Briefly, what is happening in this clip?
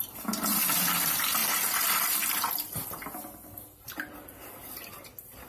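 Leftover water being sponged out of an emptied toilet tank and wrung into a bucket.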